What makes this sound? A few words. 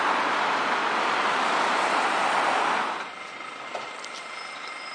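tram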